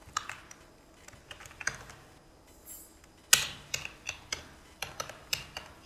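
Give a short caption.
Computer keyboard being typed on in irregular runs of keystrokes.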